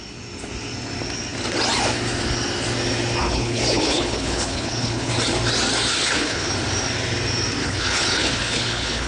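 Traxxas Maxx electric RC monster truck driving in short throttle bursts a little way off, each burst a brief raspy swish of motor and tyres on pavement about every two seconds, over a faint steady low hum.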